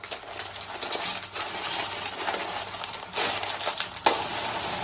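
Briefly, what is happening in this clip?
Dry erişte noodles poured from a plastic bag into a frying pan, a dense crackle of the small pieces landing in the pan along with the bag rustling.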